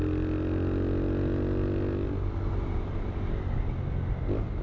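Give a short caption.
160 cc motorcycle engine under the rider, pulling up through the gears.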